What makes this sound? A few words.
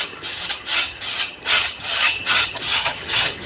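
footsteps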